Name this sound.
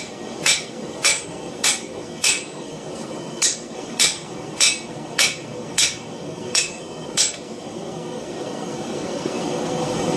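hammer on anvil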